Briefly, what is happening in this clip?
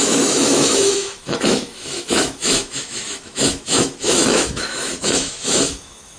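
A person snorting hard through the nose.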